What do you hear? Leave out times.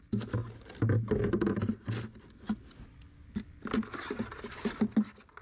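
Footsteps on deck boards and handling noise: irregular knocks, rustles and scrapes as a blue crab is carried in metal crab tongs and lowered into a plastic cooler.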